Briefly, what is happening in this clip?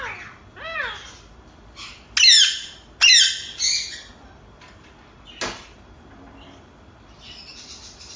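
Alexandrine parakeet calling in a string of short, separate calls and chirps, some arched in pitch and some shrill.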